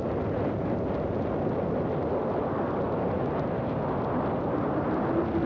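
DJI FPV drone in fast forward flight, heard from a camera mounted on the drone itself: a loud, steady rush of propeller noise and wind, with a faint motor whine that shifts in pitch about four and a half seconds in.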